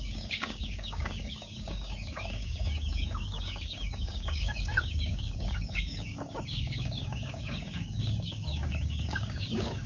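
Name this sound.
chicken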